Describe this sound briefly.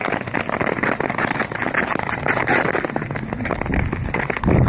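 Nordic skate blades gliding and scraping over snow-covered natural lake ice: a dense, steady crackle of fine scratches.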